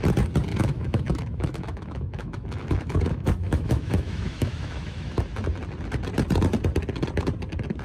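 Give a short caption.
Aerial fireworks shells bursting in rapid succession, a dense, continuous barrage of bangs and crackling.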